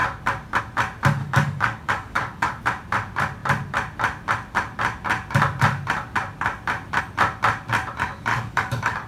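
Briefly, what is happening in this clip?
Bucket drumming.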